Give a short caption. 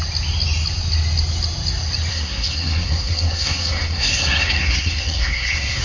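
Steady high, rapidly pulsing insect chorus in forest, with scattered short bird calls now and then and a constant low rumble underneath.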